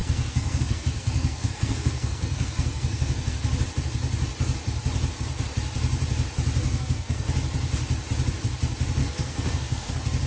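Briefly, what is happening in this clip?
Motorcycle engine idling steadily, a fast even run of exhaust pulses.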